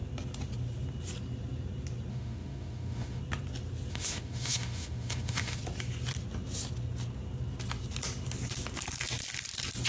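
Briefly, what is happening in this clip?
A foil trading-card pack wrapper being torn open by hand.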